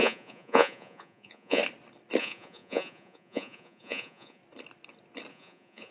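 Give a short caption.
Close-up chewing of a crunchy fried snack.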